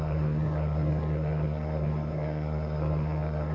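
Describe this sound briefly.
Wooden boat's engine running at a steady pace, a low, unchanging drone, with faint voices over it.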